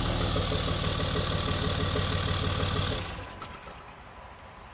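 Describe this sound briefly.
Dodge Ram 2500's Cummins turbo-diesel engine idling steadily.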